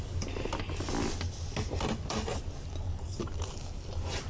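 Metal forks clicking and scraping against plates as spaghetti is twirled and eaten, a string of sharp clicks spread across the few seconds.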